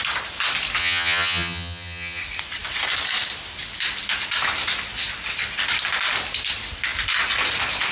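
Kittens scampering and pouncing on a carpet: quick, irregular scratching and pattering of claws and paws, coming in clusters. A brief high note sounds about two seconds in.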